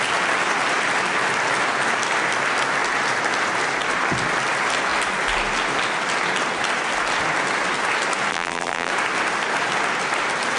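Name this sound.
applause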